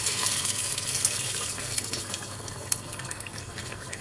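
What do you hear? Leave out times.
Hot oil and fried onions sizzling in a steel pan as a thick mash of cooked greens and moong dal is poured in.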